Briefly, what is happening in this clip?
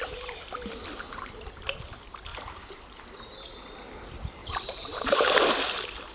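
Spawning carp splashing at the surface of a shallow, weedy pond.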